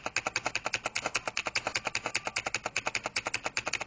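Keyboard typing: a quick, even run of key clicks, about eight keystrokes a second.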